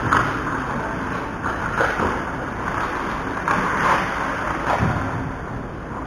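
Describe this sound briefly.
Ice hockey play on an arena rink: a steady rushing noise with scattered short clacks and scrapes from skates, sticks and puck on the ice.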